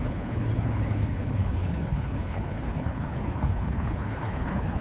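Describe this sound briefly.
Steady roar of a landing Airbus A321neo's Pratt & Whitney geared turbofan engines.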